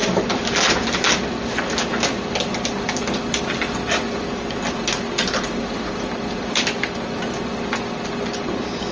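A computer motherboard being handled: scattered light clicks and taps as fingers work at its parts, a few sharper ones early and one about six and a half seconds in, over a faint steady hum.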